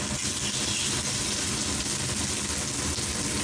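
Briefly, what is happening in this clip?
Pieces of Korean native chicken searing in oil in a stainless steel frying pan.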